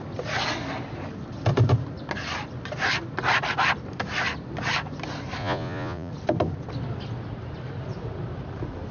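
Plastic scraper scraping crumbs off a wooden cutting board in a run of about ten short strokes, with a sharp knock about a second in and another about six seconds in. It then falls to a quieter steady background.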